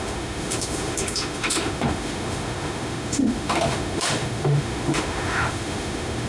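Light clicks and taps of a small vanilla bottle and measuring spoon being handled on a kitchen counter, scattered and irregular, the sharpest click about four seconds in.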